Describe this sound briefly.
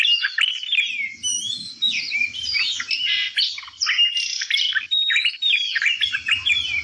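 Several songbirds singing together: a dense, unbroken run of rapid trills, chirps and whistles.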